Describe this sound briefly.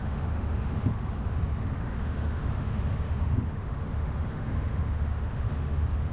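Refrigerator compressor running with a steady low hum, a few light clicks over it.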